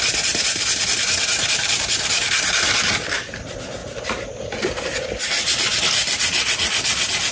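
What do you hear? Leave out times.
120-grit sandpaper rubbed by hand in quick back-and-forth strokes over a cured resin topcoat on a canvas, a steady scratchy rasp, sanding flaws out of the surface before it is recoated.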